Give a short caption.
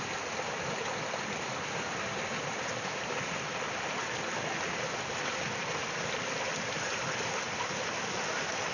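Steady rushing of a small mountain stream tumbling over rocks.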